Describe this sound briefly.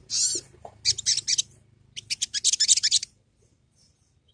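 Olive-backed sunbird (sogon) singing.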